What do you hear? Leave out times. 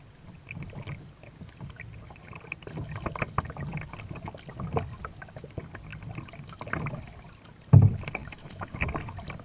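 Kayak paddle strokes.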